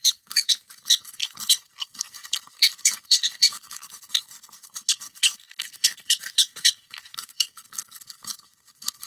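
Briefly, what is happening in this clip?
Many very short, high squeaks in quick, irregular clusters with brief pauses between them.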